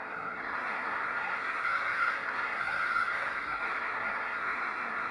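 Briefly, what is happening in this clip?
Go-kart engine running at speed, heard up close from on board the kart, its note holding fairly steady with slight rises and dips. A steady rushing noise runs underneath.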